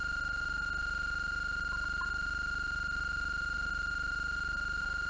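Multimeter continuity buzzer sounding one steady, unbroken high beep as the probes bridge the TV's flyback output transistor: the sign of a fully shorted output transistor. A low electrical hum runs underneath.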